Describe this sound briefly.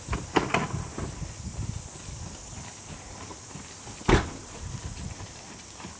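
A pony's hoofbeats thudding dully on a sand arena surface as it canters.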